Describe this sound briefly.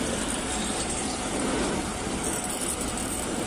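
Steady rushing of water pouring into a steam locomotive's water tank while it takes on water.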